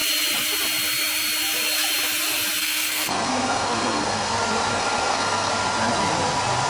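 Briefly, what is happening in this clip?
Handheld electric hair dryer blowing steadily, drying a handmade cockroach craft.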